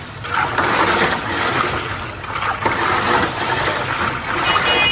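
Busy street ambience: steady traffic hum with indistinct voices, and a short high beep about four and a half seconds in.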